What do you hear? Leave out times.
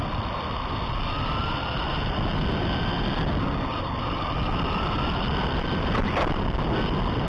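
Radio-controlled touring car heard from its own onboard camera at speed: a loud, constant rumble of tyres on rough asphalt with the motor's whine rising in pitch again and again as the car accelerates out of each corner.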